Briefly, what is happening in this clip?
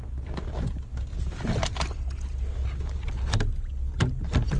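Knocks, scrapes and rustles of hands and gear on a plastic fishing kayak as a caught fish is stowed in a bag in the hull hatch, over a steady low rumble.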